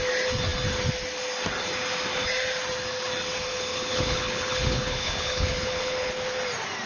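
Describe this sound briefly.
Ferrex 20-volt cordless handheld vacuum switched on.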